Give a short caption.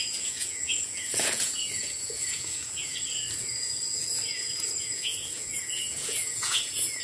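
Chorus of night insects in tropical forest: a steady high whine over rapid repeated chirping.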